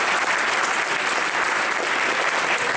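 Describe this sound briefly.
Audience applauding, starting a moment in and holding steady.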